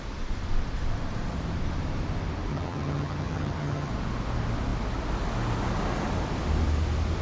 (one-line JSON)
{"title": "Zürich West, Schweiz - Escher-Wyss-Platz", "date": "2014-12-31 12:00:00", "description": "Escher-Wyss-Platz, Zürich West", "latitude": "47.39", "longitude": "8.52", "altitude": "405", "timezone": "Europe/Zurich"}